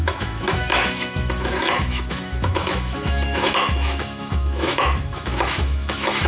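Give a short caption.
Chef's knife cutting through a peeled onion onto a wooden cutting board.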